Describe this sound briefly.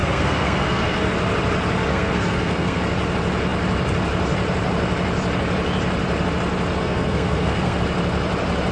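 Large vehicle's engine idling close by, a steady low hum.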